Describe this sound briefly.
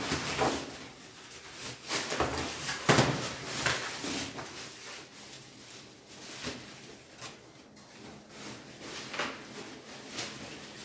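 Clear plastic wrapping film crinkling and rustling as it is pulled off a packaged door frame and bunched up, with cardboard packaging being shifted.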